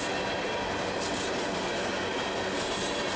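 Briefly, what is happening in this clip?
A freight train of empty steel coal cars rolling past close by: a loud, steady rumble and rattle of steel wheels on the rails, with a high metallic ringing from the wheels running through it.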